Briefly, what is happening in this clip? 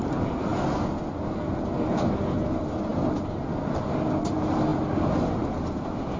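Steady engine and road rumble inside the cabin of an intercity bus being driven hard at full throttle at speed.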